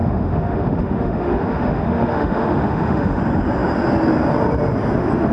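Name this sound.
streetcar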